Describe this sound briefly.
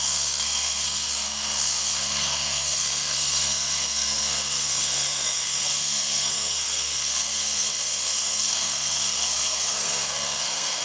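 Cessna 208 Caravan's single Pratt & Whitney PT6A turboprop running at taxi idle, a loud high turbine whine over a pulsing propeller drone.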